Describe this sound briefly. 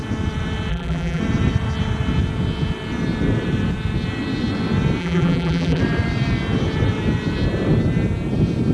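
Radio-controlled 550-size NOTAR model helicopter in flight, with no tail rotor: a steady high engine whine whose pitch wavers gently as it flies, over a low rushing rotor noise.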